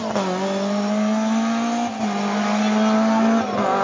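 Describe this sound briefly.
A rally car's engine revving hard, its pitch climbing and dropping back again and again, with tyres squealing as the car slides.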